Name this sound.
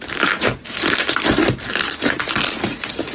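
slime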